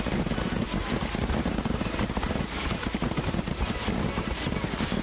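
Fireworks barrage: many shells bursting in quick overlapping succession, merging into a continuous rumble of booms.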